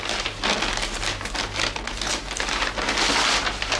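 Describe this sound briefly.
Brown wrapping paper being torn open and rustled by hand, in an irregular string of crackling rips.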